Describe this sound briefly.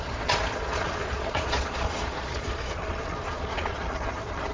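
Chicken pieces and chopped vegetables sizzling in a stainless steel pan while a wooden spoon stirs them, knocking and scraping against the pan.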